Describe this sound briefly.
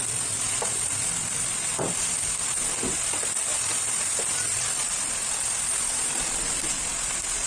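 Watercress sizzling in a hot metal wok as it stir-fries.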